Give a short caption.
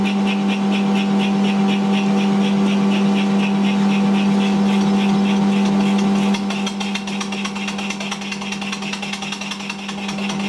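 Small vertical single-cylinder steam engine running on compressed air, with a rapid, even beat of exhaust and valve ticks over a steady hum.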